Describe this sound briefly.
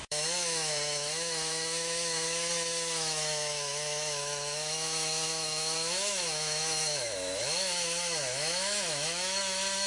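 Gasoline chainsaw cutting through a tree trunk, its engine pitch sagging under load and picking up again.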